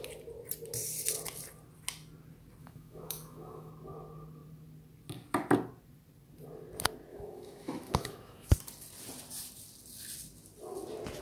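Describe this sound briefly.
A steel blade prying and tearing the fibrous husk of a coconut: stretches of scraping and ripping of fibres broken by sharp clicks and knocks.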